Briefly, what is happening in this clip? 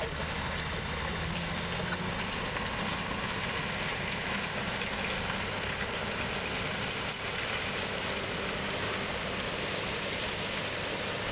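Caterpillar D5G crawler dozer working, its diesel engine running steadily under load while the steel tracks move and the blade pushes into gravel.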